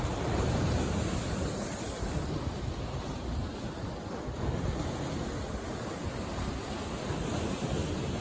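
Sea waves washing and breaking against the boulders of a rock breakwater, a steady surf rush with a low rumble, with some wind on the microphone.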